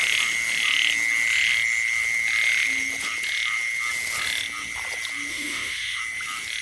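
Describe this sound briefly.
A frog chorus with narrow-mouthed frogs among the callers.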